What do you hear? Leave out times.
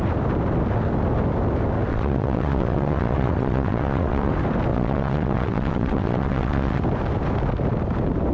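Wind buffeting the microphone: a steady, loud, low rumble that never lets up.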